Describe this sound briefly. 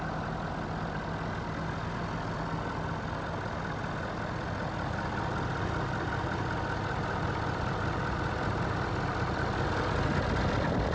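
Ford 6.7 L Power Stroke V8 turbodiesel idling steadily.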